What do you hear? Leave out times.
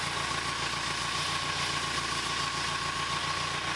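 JCB telescopic handler's diesel engine running steadily near idle, with a steady high whine over it and a few faint knocks.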